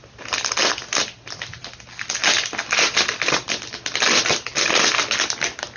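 Thin clear plastic wrapping around a squishy toy crinkling as it is handled, in quick, irregular scrunches.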